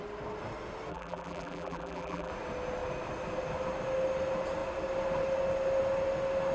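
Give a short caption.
Docklands Light Railway train pulling away and picking up speed, heard from inside the front of the car.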